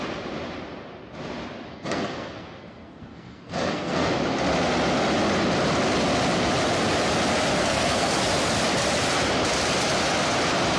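Machine guns mounted on the roofs of chasing cars, firing blanks: very loud. There are a few short bursts first, then about four seconds in one long unbroken stretch of rapid fire that holds at full loudness.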